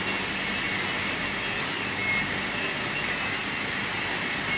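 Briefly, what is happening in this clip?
Continuous textile padding and dyeing range running: a steady industrial din of motors, blowers and drying cylinders, with a constant hum and a high whine.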